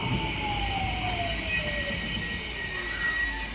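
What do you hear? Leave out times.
JR West 223 series electric train moving slowly along the platform.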